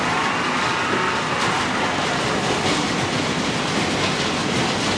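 Corrugated-board production line (corrugator) running: a steady, dense mechanical clatter and rumble of rollers and conveyors with faint ticks through it.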